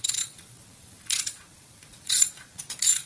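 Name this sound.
ratchet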